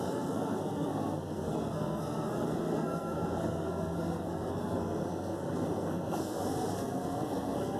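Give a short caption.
Big Blue Bus city bus heard from inside the passenger cabin while under way: steady engine and road noise, with a faint whine that rises in pitch now and then.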